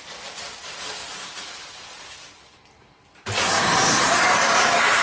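Black plastic bin bag rustling as it is gathered around someone's neck, then about three and a half seconds in a vacuum cleaner switches on suddenly and runs steadily, sucking the air out of the bag through its hose.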